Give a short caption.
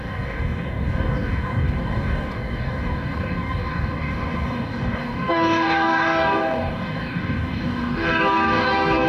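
Train horn sounding over the steady rumble of a passing train.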